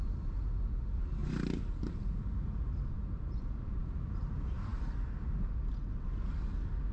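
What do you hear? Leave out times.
Car driving on town streets: a steady low road rumble, with brief whooshes several times as traffic goes by.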